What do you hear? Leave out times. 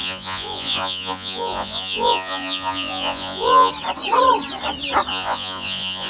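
A brood of chicks peeping without a break in rapid, high, down-slurred notes. Over this come a few lower, arched clucks from a hen.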